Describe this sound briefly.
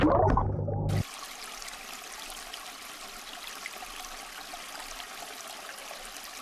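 Steady trickling of water in an aquarium, typical of the tank's filter returning water.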